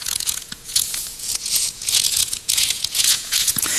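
Thin Bible pages being leafed through by hand: a run of crisp, irregular paper rustles and crinkles, busiest in the second half.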